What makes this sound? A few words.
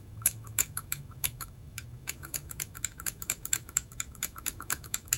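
padlock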